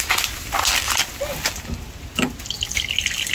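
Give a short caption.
Water running in short spells, with small clicks and knocks as boiled duck eggs are handled in a ceramic bowl.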